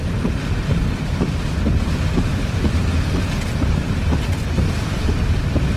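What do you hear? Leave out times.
Strong storm wind buffeting the microphone: a steady low rumble with faint scattered ticks.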